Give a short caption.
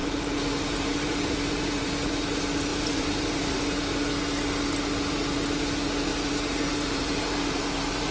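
Motor vehicle engine running with a deep, steady rumble.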